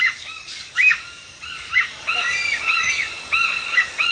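Hornbills calling: a series of short, high, arching call notes. They come singly at first, then thick and overlapping from about two seconds in, as from several birds.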